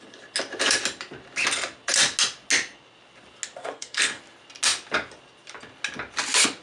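AR-15 charging handle and bolt carrier group sliding into the upper receiver and the receivers being handled: a series of sharp metallic clicks and short sliding scrapes, the loudest a little over one and a half seconds in.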